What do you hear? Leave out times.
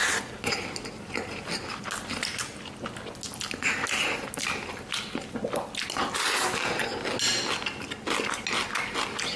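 Close-up eating sounds of a person shovelling rice from a bowl with chopsticks and chewing. There are many short wet mouth clicks throughout, with louder bursts of biting now and then.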